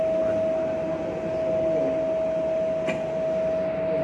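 A steady mid-pitched hum over room noise, with one faint click about three seconds in. No gunshot is heard.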